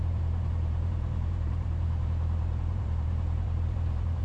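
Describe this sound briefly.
Cessna 172SP's four-cylinder Lycoming engine running at a steady pitch, heard as an even low drone.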